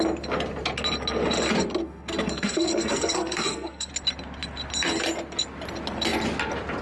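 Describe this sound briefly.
Ratchet chain binder being cranked to tighten a tie-down chain: rapid metallic clicking of the ratchet and clinking of the chain links, in spurts with a few short pauses between strokes.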